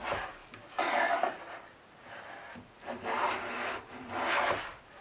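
A wooden block being rubbed by hand against the wooden body of a jointer plane: several short scraping strokes with brief pauses between them.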